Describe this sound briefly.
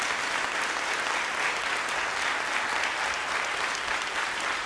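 Audience applauding, a steady dense mass of clapping that keeps an even level throughout.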